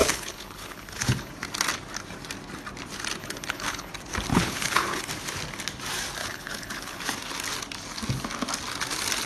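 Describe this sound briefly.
Tissue paper crinkling and rustling as hands dig through and unwrap the packing paper inside a cardboard shoebox, with a few sharp knocks in between.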